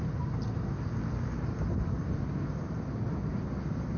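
Steady low outdoor rumble with no distinct events: the background noise of the street below, heard from high up on a building.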